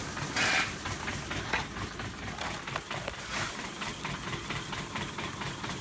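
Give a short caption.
Processing machinery running steadily, a continuous mechanical rumble with a rapid rattle.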